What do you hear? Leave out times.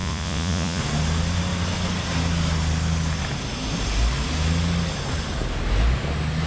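Caterpillar 966H wheel loader's diesel engine running under load, its pitch rising and falling again and again as it is revved up and down.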